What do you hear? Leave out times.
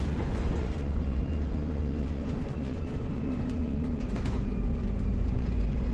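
Dennis Trident double-decker bus under way, heard from inside on the upper deck: a steady low engine rumble with a hum that comes and goes, and a few sharp knocks and rattles from the bodywork.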